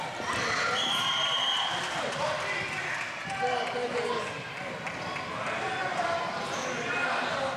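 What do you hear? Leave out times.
Basketball game in a gym: a ball dribbled on the hardwood court amid echoing voices of spectators and players.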